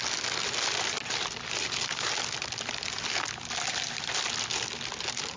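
Plastic mailer bag and a clear plastic bag crinkling and rustling as they are torn open and handled, with two short, sharp clicks about one and a half and three seconds in.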